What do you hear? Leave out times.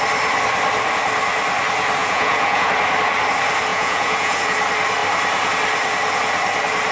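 Large log band saw running and cutting through a log: a loud, steady machine noise with a steady high whine.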